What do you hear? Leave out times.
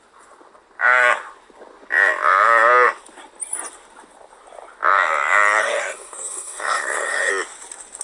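Gemsbok (oryx) bellowing in distress over and over while a pack of African wild dogs attacks it.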